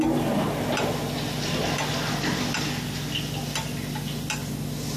Sound effects > Objects / House appliances
Grandmother clock - family heirloom. Ticking, then full Westminster chimes, then strikes 12. Original field recording with no adjustments. Top casing was off the clock so you can also hear some of the gears and fly-wheel clicking.